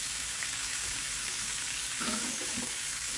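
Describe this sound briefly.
Green bell peppers and onion wedges frying in hot pan drippings in a stainless-steel skillet, a steady sizzling hiss.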